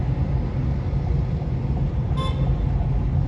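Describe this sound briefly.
Steady low drone of a car driving through city traffic, heard from inside the cabin, with short car horn toots from surrounding traffic.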